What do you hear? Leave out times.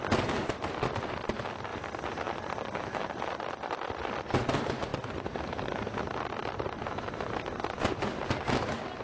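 Dense fireworks display: continuous crackling and popping of many shells going off together, with heavier bangs standing out now and then.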